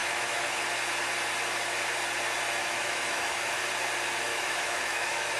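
Embossing heat gun running steadily, blowing hot air to melt a layer of Ultra Thick Embossing Enamel powder on a small paper die-cut; it stops at the very end.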